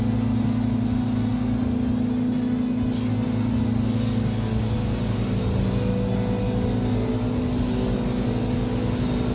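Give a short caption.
Drywall texture sprayer running steadily: a continuous machine hum with a hiss over it.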